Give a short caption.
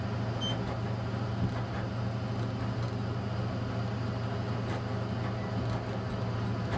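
ČD class 854 diesel railcar running along the line, heard from the driver's cab.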